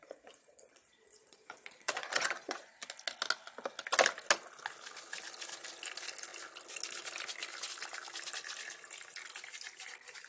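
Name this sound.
toy sink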